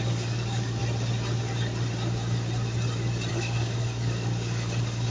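A ship's engine running with a steady low drone.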